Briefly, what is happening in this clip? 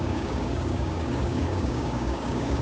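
Ferry engine running steadily, a low drone under a continuous rush of noise.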